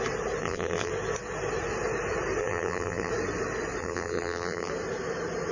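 Small handheld electric appliance running steadily close to a cat's fur: a constant motor hum with a rush of air.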